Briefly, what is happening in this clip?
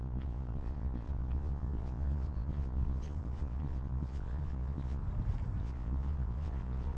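Wind rumbling on the action camera's microphone while its holder runs, with faint footfalls of running on a paved path.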